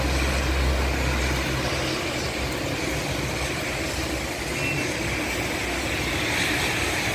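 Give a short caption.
Cars passing on a rain-soaked road, a steady noise of tyres on wet asphalt.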